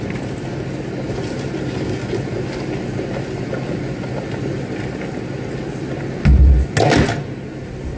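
Chopped cabbage rustling and sliding as it is tipped from a plastic colander into a pot of simmering vegetables, over a steady low hum. About six seconds in come two loud knocks.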